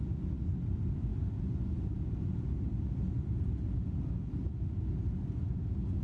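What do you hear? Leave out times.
Steady low rumble of an airliner's engines and rushing air heard inside the cabin during the descent on final approach.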